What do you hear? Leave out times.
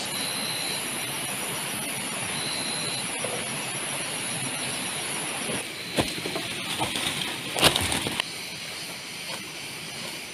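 Steady high hiss with several sharp knocks and clinks over it.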